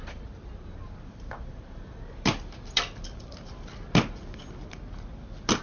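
Metal hand tool striking a concrete block border to break it up: four sharp clinking blows at uneven intervals, the first about two seconds in.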